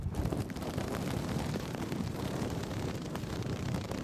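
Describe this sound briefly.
Typhoon winds buffeting the microphone in heavy rain: a loud, gusty low rumble.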